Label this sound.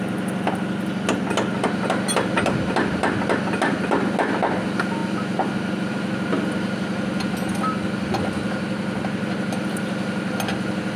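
hammer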